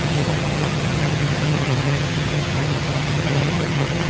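Motorboat engine running at a steady pitch, with rushing river water all around.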